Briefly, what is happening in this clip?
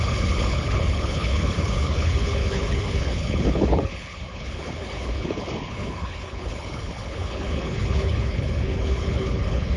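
Freight train cars rolling across an elevated railway bridge: a steady low rumble of wheels on rail.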